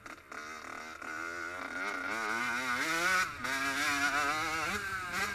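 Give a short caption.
Yamaha YZ85 two-stroke engine being ridden hard, revving up and down over and over as the rider works the throttle and gears.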